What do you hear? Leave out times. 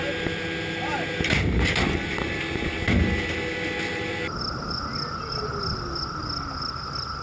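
A few sharp metallic bangs inside an artillery gun's crew compartment.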